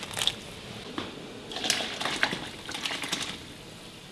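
Meatballs slid from a perforated steel skimmer and poured from a steel pot into a pan of broth: a run of irregular metal clinks, knocks and small splashes over the first three and a half seconds, then quieter.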